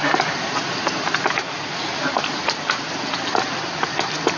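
Irregular sharp, wet clicks and smacks from a baby macaque suckling at its mother's teat, several a second, over a faint steady hiss.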